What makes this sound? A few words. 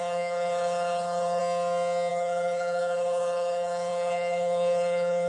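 siren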